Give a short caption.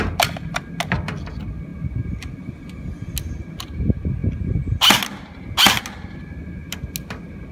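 Airsoft T91 rifle replica with electric blowback: a run of sharp mechanical clicks and clacks.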